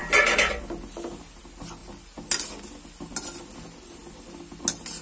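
Metal spatula stirring fried rice in a steel pan, scraping and knocking against the pan in separate strokes, loudest at the start, then about two and a half seconds in, a second later and near the end. A faint steady sizzle from the pan lies underneath.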